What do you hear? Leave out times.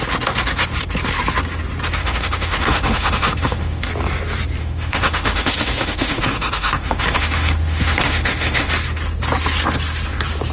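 An ink blending tool rubbed and dabbed along the torn edges of a sheet of paper: soft scratchy scuffing and paper rustling with scattered light taps.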